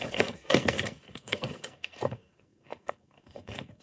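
Plastic snack pouch crinkling as it is handled, a run of irregular crackles that is loudest in the first second.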